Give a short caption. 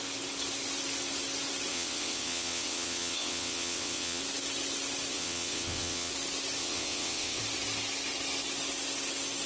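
Slices of pork belly (samgyupsal) sizzling steadily in hot fat on a pan or grill, with a steady low hum underneath.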